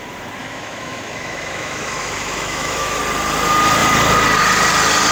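A motor vehicle passing by on the road, its engine growing louder to a peak about four seconds in, then fading away.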